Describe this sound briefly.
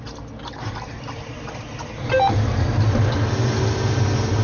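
Clicks and jangling like keys.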